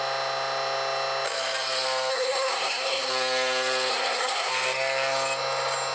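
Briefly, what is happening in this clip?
Homemade mini table saw running steadily, its 24 V DC 775 motor driving a 60 mm circular blade through a timing belt while the blade cuts through thin sheet material.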